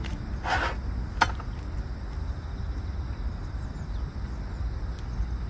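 Outdoor background with a steady low rumble. About half a second in there is a short rustle, then one sharp click as metal camping cookware is handled at a gas stove.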